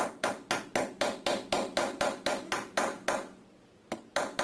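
Small hammer tapping a roll pin into the steel output shaft of an AndyMark Toughbox gearbox, metal on metal: a quick run of about fourteen even strikes, about four a second, a short pause, then three or four more near the end.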